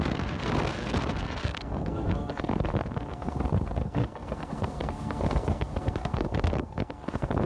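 Bayliner Capri runabout with a 3.0 MerCruiser four-cylinder sterndrive running at speed: wind buffeting the phone's microphone over the engine's drone, with repeated thumps of the hull over the chop. A steady high whine joins about a third of the way in.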